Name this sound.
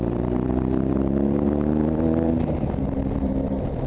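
motorcycle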